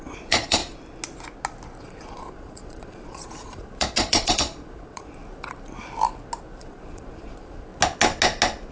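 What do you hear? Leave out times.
A spoon clinking and scraping inside a small metal can, in quick bursts of several strikes a few times over, as thick tomato paste is knocked out of the can into a crock pot.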